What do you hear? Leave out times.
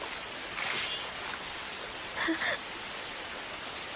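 Steady rain falling.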